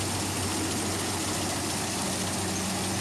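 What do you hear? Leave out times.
Kubota rice combine harvester running close by while harvesting, its diesel engine and threshing machinery making a loud, steady drone with a constant low pitch under broad mechanical noise.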